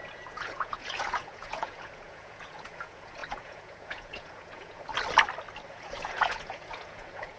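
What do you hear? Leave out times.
Water splashing and trickling in short, irregular bursts as a boat pole dips into and stirs the water.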